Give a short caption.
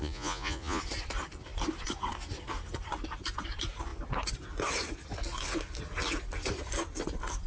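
Close-miked wet chewing and lip-smacking of a person eating fatty braised pork, a dense run of short clicks and squelches.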